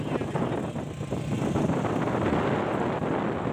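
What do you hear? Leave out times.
Wind rushing over the microphone of a moving motorcycle, with the bike's engine and road noise underneath, steady throughout.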